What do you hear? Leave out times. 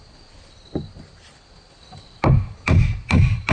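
A mallet drives a wood chisel into a wooden beam to chop out a mortise.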